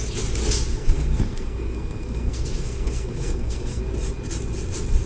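Paintbrush being stroked over a cardboard box, a dry scratchy rubbing in repeated short strokes, over a steady low hum.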